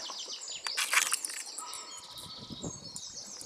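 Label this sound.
tackle box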